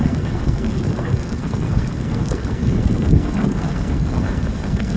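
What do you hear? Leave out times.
Low, gusty rumble of thunderstorm wind buffeting the microphone, with a few scattered sharp ticks.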